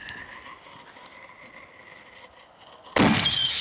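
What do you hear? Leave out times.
Whistling voodoo firework going off.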